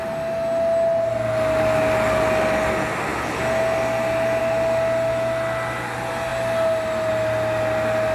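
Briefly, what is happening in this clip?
Bissell PowerClean carpet washer running over carpet, a steady motor whine with a rushing suction sound.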